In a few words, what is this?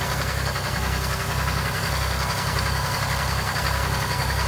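diesel engine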